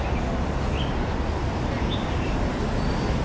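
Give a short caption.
Outdoor city ambience.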